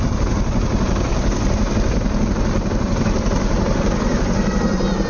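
Low formation of military helicopters, a tandem-rotor CH-47 Chinook flanked by AH-64 Apaches, passing overhead: a loud, steady rotor chop and turbine drone.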